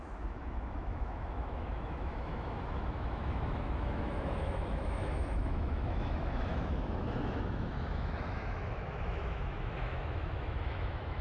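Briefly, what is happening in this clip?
Jet airliner engines on a close landing approach.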